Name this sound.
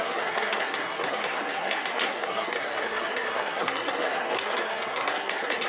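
coffee roaster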